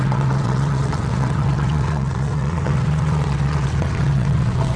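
Porsche 911 (996) flat-six engine idling, a loud, steady low running note with no revs.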